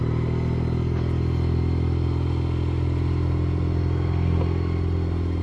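Engine of a Kubota 4x4 side-by-side utility vehicle running steadily at low speed as it crosses a wooden plank bridge.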